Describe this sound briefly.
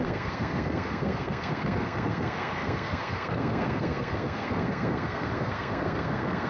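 Wind buffeting the microphone: a loud, steady rushing rumble that comes in gusts.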